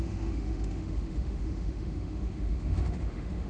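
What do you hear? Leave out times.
Steady low rumble inside the cabin of a Boeing 757-300 taxiing on its engines.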